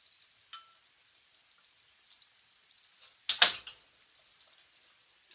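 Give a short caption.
Pot of palm nut soup simmering, a faint steady crackle of small popping bubbles.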